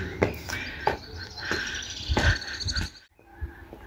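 Soft footsteps on stone stairs, about one step every half second, with faint bird chirping. The sound cuts off suddenly about three seconds in.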